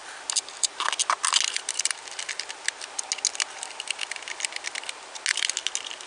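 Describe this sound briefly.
Scattered small clicks, taps and scrapes of hard plastic as the case of a plug-in power meter is fitted back together and its screws driven with a screwdriver.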